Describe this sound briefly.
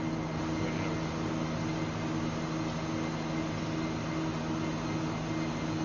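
Cincinnati Lamb VCnC 760 vertical machining center running: a steady machine hum made of several held tones.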